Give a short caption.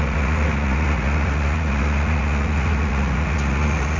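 Mitsubishi excavator's diesel engine running steadily under working load, with a higher tone that comes and goes as the arm and bucket work.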